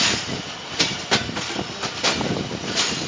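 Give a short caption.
Millat Express passenger coach wheels clattering over rail joints and points while the train rolls slowly out of the station, a run of sharp, irregular knocks over a steady rolling rumble.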